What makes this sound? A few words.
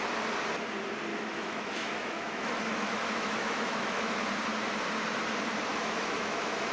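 processing machinery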